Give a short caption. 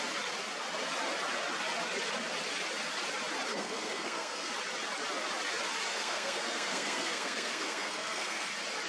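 Continuous rush of rough surf and breaking waves.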